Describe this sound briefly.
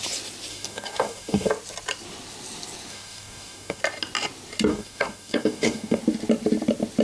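Hand tools and gloved hands working at a Royal Enfield J-series engine's polished alloy side cover as it is levered off. Scattered light metallic clicks and knocks.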